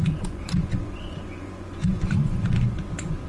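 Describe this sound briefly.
Computer keyboard and mouse in use: irregular clicks and taps in three short clusters, with dull low knocks under them.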